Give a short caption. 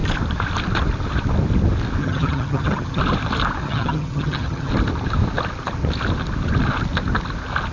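Wind buffeting the microphone in a steady low rumble, with water splashing and slapping irregularly against the hull of a small inflatable-kayak trimaran under sail.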